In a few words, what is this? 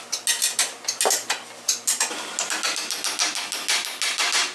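cordless drill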